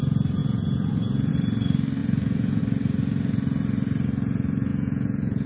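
A small engine running steadily, an even low hum that does not change.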